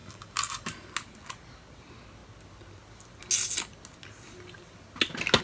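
Snow crab leg shells cracking and snapping as they are broken open, in three bursts of sharp crackles: about half a second in, around three and a half seconds in, and near the end.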